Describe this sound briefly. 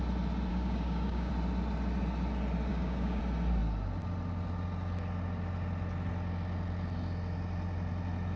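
Hitachi EX120 long-reach excavator's diesel engine running under load while the bucket digs and rips out vegetation, with several sharp knocks and cracks.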